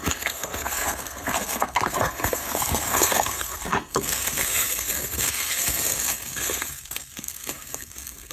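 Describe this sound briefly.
Cardboard and paper packaging being cut open with a utility knife and handled, with scattered clicks and scrapes.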